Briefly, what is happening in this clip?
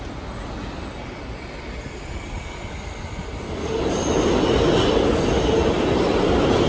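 New York City subway train running on the tracks.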